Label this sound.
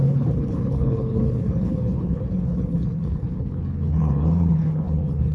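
car engine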